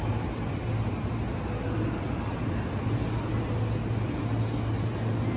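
Steady low hum of a stationary JR E531 series electric train idling at a platform, its onboard equipment running, the hum swelling and easing slightly.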